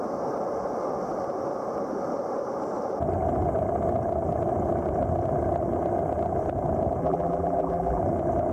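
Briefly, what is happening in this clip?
Steady rushing ambient noise with no clear rhythm, turning fuller and lower.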